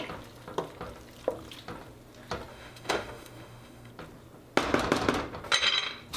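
Wooden spoon stirring pasta and broccoli in a stainless steel pot, with irregular knocks of the spoon against the pot. A louder stretch of scraping and clattering about four and a half seconds in.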